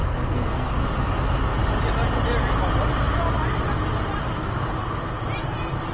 puttgarden, station
at the station, final stop, a train passing by to make a turn - people walking to the station exit
soundmap d - social ambiences and topographic field recordings
13 August 2010, ~19:00